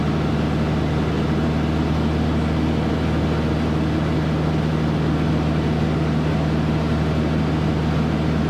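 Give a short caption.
Single-engine Aero Boero AB-115's four-cylinder piston engine and propeller droning steadily in the cockpit during the climb after take-off.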